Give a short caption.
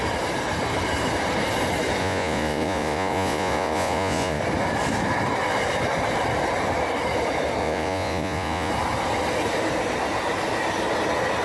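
Long container freight train passing close at speed, its wagons' wheels on the rails making a steady, unbroken rolling noise.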